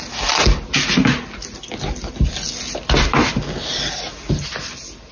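Raw salmon fillet being handled on a wooden cutting board: several short soft thumps and rustles, about a second apart, as the white backing sheet is peeled from under the fish and a knife is worked along the flesh.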